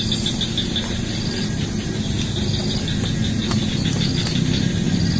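Insects chirping in repeated short trains of rapid pulses, over a faint steady low rumble.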